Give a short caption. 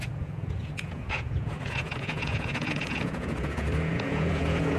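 Scattered light clicks and scraping from a bamboo fishing rod being worked by hand.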